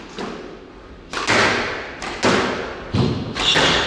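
Squash ball being struck by rackets and hitting the court walls during a rally: two faint knocks at the start, then four loud, echoing strikes about a second apart. A shoe squeaks on the wooden floor near the end.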